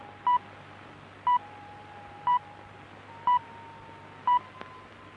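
BBC Greenwich Time Signal, the pips, heard over shortwave radio: five short 1 kHz beeps a second apart, then a longer sixth pip that marks the exact start of the hour. Steady shortwave hiss and a faint drifting whistle lie under the pips.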